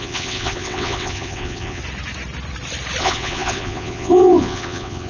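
Near-quiet open-air background with a steady high-pitched hiss and a few faint ticks. About four seconds in comes a short voice-like call that rises and then falls in pitch, the loudest sound.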